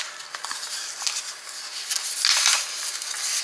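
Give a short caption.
Paper and card pages of a handmade junk journal rustling and crinkling as they are handled and turned, in irregular swishes.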